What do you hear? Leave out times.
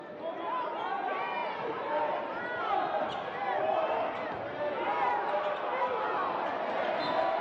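Basketball game in a gym: the ball bouncing and sneakers squeaking on the hardwood over crowd noise.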